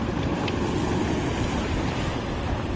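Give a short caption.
Steady wind buffeting the microphone over water lapping around a small fishing boat, with a few faint clicks.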